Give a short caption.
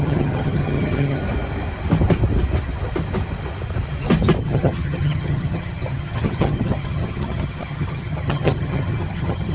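Narrow-gauge train coaches running on the move.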